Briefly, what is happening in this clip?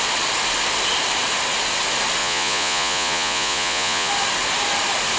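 Waterfall pouring over rocks: a steady, even rush of falling white water.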